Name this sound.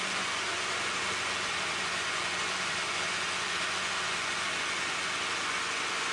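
car engine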